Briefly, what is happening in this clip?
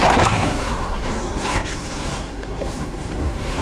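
Creek water splashing and rushing.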